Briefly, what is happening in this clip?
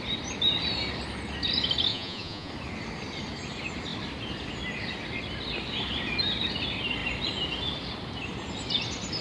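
Morning birdsong.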